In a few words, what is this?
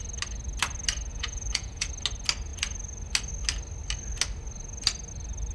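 abacus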